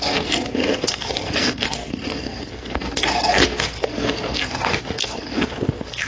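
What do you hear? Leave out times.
Crushed ice crunching close to a microphone as it is handled by hand and chewed.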